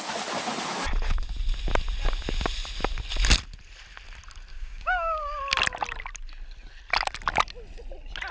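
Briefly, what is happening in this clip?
Swimmers splashing through choppy open water, with water sloshing and slapping around a camera held at the surface and a heavy low rumble of wind or water on the microphone.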